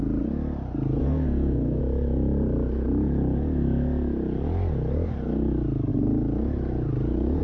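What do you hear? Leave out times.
Enduro dirt bike engine running close by, heard from on the bike, revving up and down as it is ridden over a rough trail.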